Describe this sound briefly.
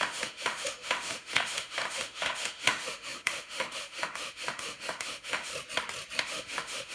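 Bow drill in use.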